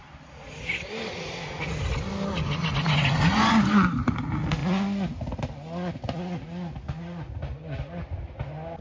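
A rally car at full speed passes close by, its engine loudest about three and a half seconds in, with a hiss of tyres on loose gravel. As it pulls away, the engine note climbs and drops again and again in quick succession, slowly fading.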